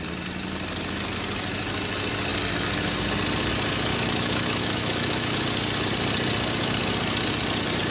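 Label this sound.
airplane engine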